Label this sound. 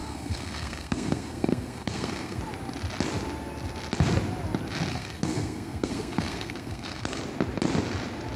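fireworks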